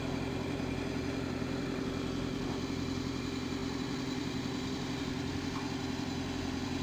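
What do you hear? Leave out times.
Cutter suction dredger's engine running steadily at an even pitch, heard on board.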